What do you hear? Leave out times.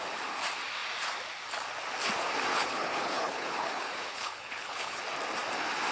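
Small Black Sea waves breaking and washing up a shingle beach.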